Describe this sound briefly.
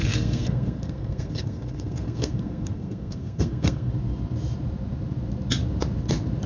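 Scattered sharp clicks and taps of small metal parts and a precision screwdriver while a laptop display hinge is fitted and screwed to the chassis.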